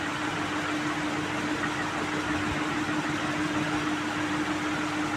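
Steady room hum: an even hiss with one held low tone underneath.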